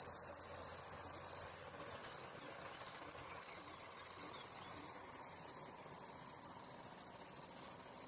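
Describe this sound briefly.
Loud, steady, high-pitched insect trilling, a fast continuous chirr typical of crickets.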